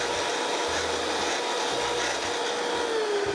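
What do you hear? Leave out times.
High-powered countertop blender running at speed, grinding soaked hazelnuts with water and lemon juice into a thick nut cheese.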